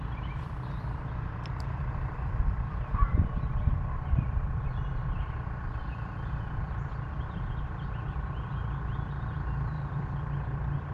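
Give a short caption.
Steady low outdoor rumble.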